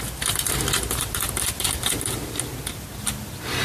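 Small precision screwdriver backing out a tiny screw from the metal back bracket of a laptop optical drive: a run of faint, quick clicks and ticks that thin out near the end.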